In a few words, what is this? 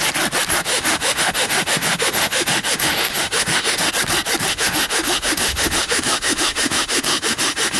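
hand saw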